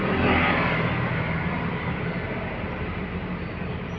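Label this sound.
car engine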